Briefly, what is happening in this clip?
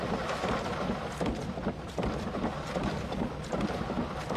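Storm wind and heavy rain buffeting the microphone, a dense crackling hiss of rain over gusting wind noise.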